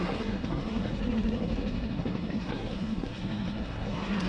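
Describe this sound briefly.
Small outboard motor of a Solo Skiff idling steadily, with two faint clicks.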